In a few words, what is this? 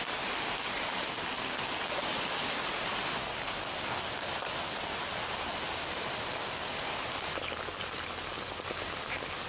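crab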